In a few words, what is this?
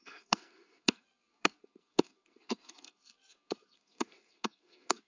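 pick-mattock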